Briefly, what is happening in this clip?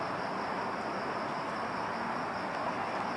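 Crickets chirping steadily in a high, even band over a constant background hiss.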